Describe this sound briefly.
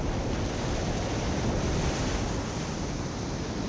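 Whitewater rapids rushing loudly, with wind buffeting the microphone.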